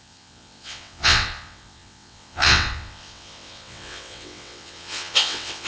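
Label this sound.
door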